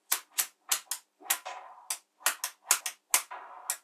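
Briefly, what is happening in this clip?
Small neodymium magnetic balls clicking as strips of them snap onto a flat ball sheet.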